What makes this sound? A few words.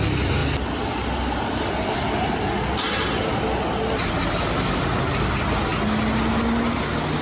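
car traffic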